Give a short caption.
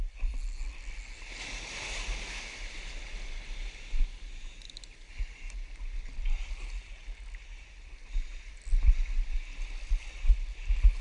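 Surf washing over a cobble beach, with wind rumbling on the microphone.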